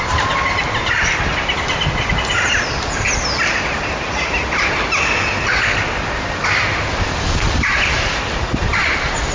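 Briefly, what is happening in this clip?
Birds calling outdoors.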